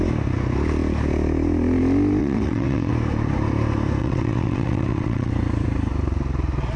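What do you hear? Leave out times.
Motocross dirt bike engine revving up and falling back over and over as the rider rolls on and off the throttle and shifts through the corners and jumps.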